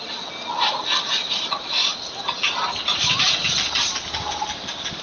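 Busy outdoor promenade ambience: indistinct voices of passers-by and scattered short taps and clicks. A low engine rumble rises about three seconds in and fades near the end.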